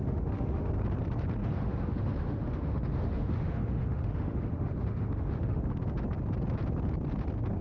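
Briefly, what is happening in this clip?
Heavy wind noise buffeting the microphone of a camera mounted on a moving motorcycle, loud and steady throughout.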